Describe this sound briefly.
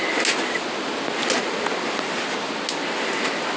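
Scattered light clicks and taps in a quiet room: handling noise from a handheld phone being carried around.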